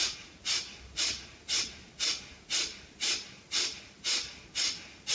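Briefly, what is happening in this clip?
A woman's rapid, forceful exhalations through the nose, pumped by the diaphragm in a yoga breathing exercise.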